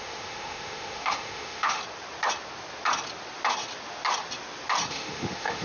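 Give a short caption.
Hammer knocking on a block of wood to drive a grease seal into the S-cam bushing bore of a truck air brake, a little at a time. Sharp knocks in bursts: a quick run of about nine.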